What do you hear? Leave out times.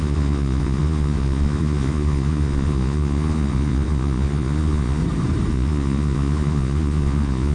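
Steady low rumble of a Boeing 737's CFM56 turbofan engines and rushing air, heard inside the passenger cabin during the descent toward landing.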